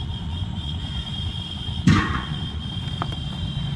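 Honda CB Twister 110cc single-cylinder engine idling steadily, its air filter removed to make it sound sportier, with a sharp knock about two seconds in.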